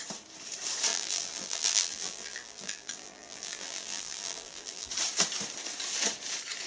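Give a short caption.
Plastic wrapping rustling and crinkling as parts are unwrapped from a cardboard box, with scattered clicks and knocks of hard parts being handled.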